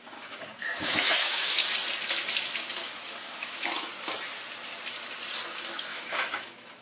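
Kitchen faucet turned on about half a second in, water running into a stainless steel sink, loudest at first and then softer. Splashing as a cloth is wetted and squeezed under the stream.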